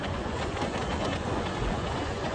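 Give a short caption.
Steady rushing road noise of a vehicle moving along a city street, tyre and wind noise mixed with surrounding traffic.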